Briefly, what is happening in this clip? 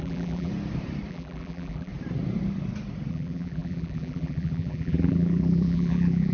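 Street traffic: motorcycles and a car pass close by, their engines running, over a steady low engine hum.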